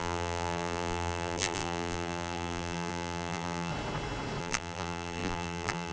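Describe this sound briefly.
Helicopter turbine engines winding down on the ground, the whine falling in pitch.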